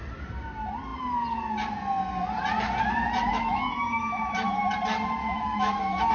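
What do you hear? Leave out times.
Sirens of responding FDNY emergency vehicles. Early on, one siren repeatedly winds up quickly and slides slowly back down.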